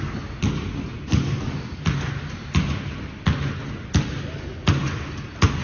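Basketballs being dribbled on a hardwood gym floor: one ball bounces in a steady rhythm of about three bounces every two seconds, with fainter bounces from other balls between them, echoing in the large hall.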